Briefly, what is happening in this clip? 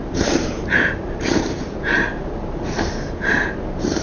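A woman sobbing.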